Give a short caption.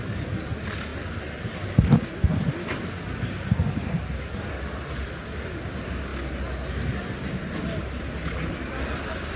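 Outdoor show-jumping arena ambience: a steady murmur of spectators.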